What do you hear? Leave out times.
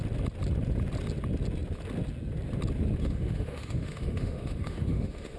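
Mountain bike descending a dirt singletrack, heard from a helmet-mounted camera: steady wind rush over the microphone with tyre rumble on dirt, and the bike rattling over bumps with irregular clicks and knocks.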